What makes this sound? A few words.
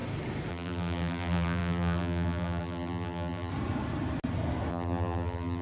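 vehicle engine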